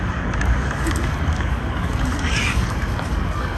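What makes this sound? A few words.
background noise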